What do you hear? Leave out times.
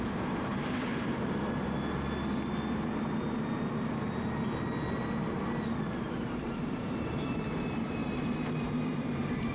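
Alexander ALX300 bus with a Voith automatic gearbox heard from inside the saloon.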